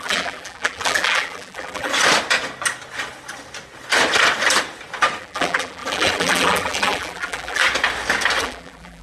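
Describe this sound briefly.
Stiga Play Off table hockey game in play: metal player rods rattling and sliding in their guides, and plastic players clacking against the puck and the boards in quick irregular bursts.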